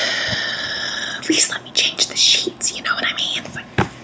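A person whispering: a long breathy hiss, then about two seconds of quick whispered words, with a short sharp click at the very end.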